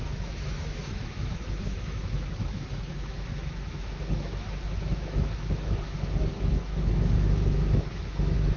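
Wind buffeting a microphone on a moving boat: a rough, fluttering low rumble over the wash of the water. It grows louder in the second half.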